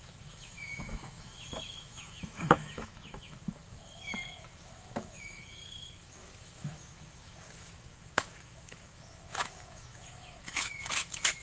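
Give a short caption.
A small knife cuts and strips the sheaths off a bamboo shoot.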